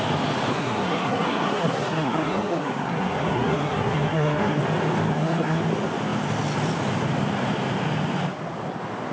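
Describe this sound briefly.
Steady city street traffic noise, with the hum of vehicle engines passing now and then.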